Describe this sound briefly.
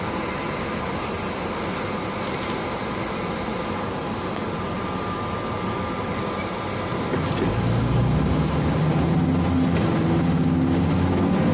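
A Ford shuttle bus's engine idles, heard from inside the cabin.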